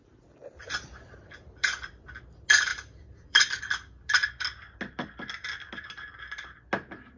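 Small toy pots, pans and utensils clinking and knocking on a play-kitchen stove, a string of separate knocks, some ringing briefly.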